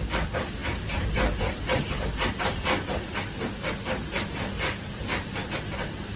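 Pastel pencil scratching lightly over pastel paper in short, quick back-and-forth shading strokes, about three or four a second, with a soft low bump about one and a half seconds in.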